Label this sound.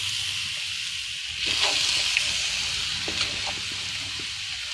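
stirring pan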